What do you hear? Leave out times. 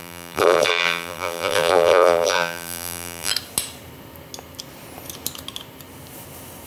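Metal torch-holder parts and hex keys clinking and clattering as they are handled and set down, in scattered bursts.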